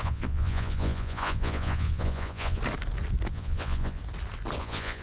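Footsteps on a gravel dirt trail, short irregular steps about two a second, over a steady low rumble on the microphone.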